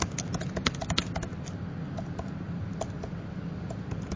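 Typing on a computer keyboard: irregular, quick key clicks as a sentence is typed, thickest in the first second or so and thinning out after.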